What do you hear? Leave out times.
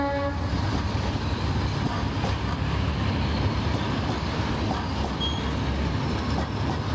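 Narrow-gauge TU2 diesel locomotive hauling passenger coaches away past the platform.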